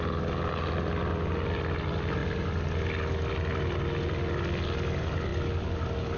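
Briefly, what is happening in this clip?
Single-engine Cessna high-wing's piston engine and propeller at climb power just after takeoff.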